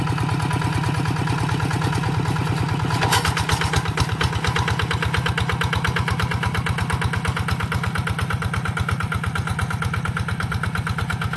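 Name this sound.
hand tractor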